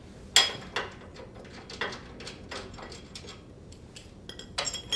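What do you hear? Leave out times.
Hand socket ratchet clicking faintly as it unthreads steel mounting bolts.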